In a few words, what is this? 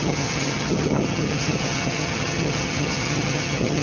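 motorboat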